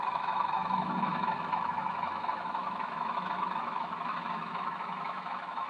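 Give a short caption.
Model train running on the layout: a steady, even running sound.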